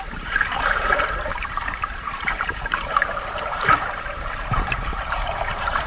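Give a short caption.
Underwater sound of the sea picked up by a camera held below the surface: muffled sloshing water with a low rumble and many scattered crackling clicks.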